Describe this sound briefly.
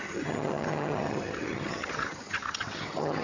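Aerosol spray paint can hissing in repeated bursts of spraying.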